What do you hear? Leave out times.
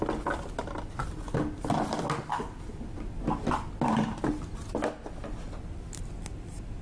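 Hands handling a cardboard phone box and its paper inserts and accessories.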